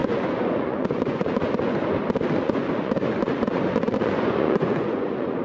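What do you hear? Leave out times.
Aerial fireworks display: a dense, continuous volley of bangs and crackling bursts that starts abruptly.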